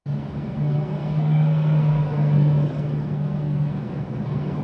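A loud, steady engine-like drone with a strong low hum cuts in suddenly, swells a little and eases slightly near the end: the sound of the UFO overhead.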